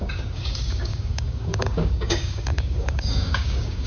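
Low steady background hum with a few faint, scattered clicks and ticks.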